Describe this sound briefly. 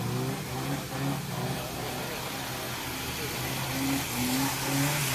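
Suzuki Samurai 4x4 engine revving in repeated short surges as it wades through a deep muddy pond.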